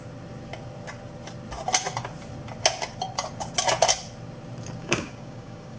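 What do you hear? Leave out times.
Metal cover plate and case parts of an opened patient monitor knocking and clicking as they are fitted by hand: irregular light clicks and clatters, a few at a time, over a steady faint hum.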